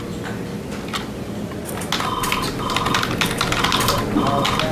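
Fast typing on a computer keyboard: a quick clatter of keystrokes that starts about two seconds in, over a faint steady hum.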